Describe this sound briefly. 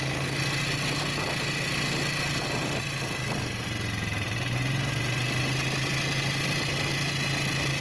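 Quad bike (ATV) engine running steadily while riding along a dirt road, its pitch dipping briefly a few times before settling back.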